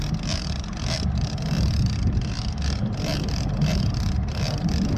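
Wind buffeting a GoPro microphone on a boat at sea, over a steady, uneven low rumble.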